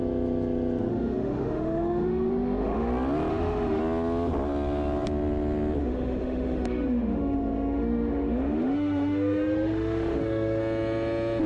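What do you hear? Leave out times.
Superbike engine revving hard through the gears.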